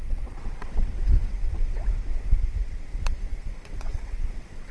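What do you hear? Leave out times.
Low rumbling handling noise from a person moving about in a plastic fishing kayak, with a few light clicks and knocks as rod and reel are handled.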